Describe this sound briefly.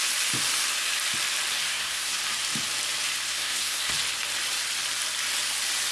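Squid and onions in a sauce sizzling steadily in a hot nonstick frying pan as a spatula stirs them, with a few light knocks of the spatula against the pan. The sauces have just gone in and are cooking down.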